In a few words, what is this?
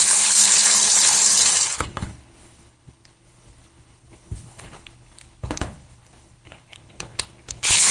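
electric screwdriver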